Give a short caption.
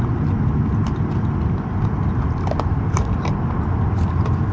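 A raccoon chewing dry kibble close by, with many short, irregular crunches throughout, over a steady low rumble.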